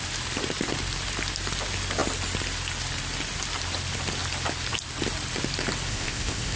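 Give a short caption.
Steady autumn rain falling, a continuous hiss with many large drops tapping separately close by.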